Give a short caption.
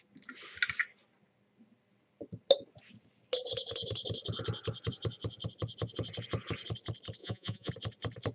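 Plastic syringe drawing and pushing out propylene glycol.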